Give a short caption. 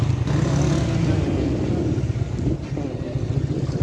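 Motorcycle engine running steadily close by, with the mixed noise of street traffic around it.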